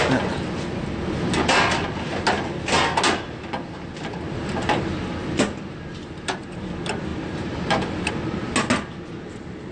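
Metal wrench clinking and scraping against the brass fittings of a gas oven's control valve as a line fitting is worked loose: about a dozen scattered sharp clicks and knocks, irregularly spaced, over a steady background hum.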